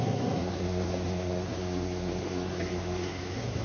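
Steady low mechanical hum of a small motor, holding one even pitch throughout.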